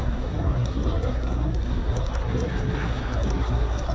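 Steady low rumble of a small boat and wind on open sea, with faint scattered ticks over it.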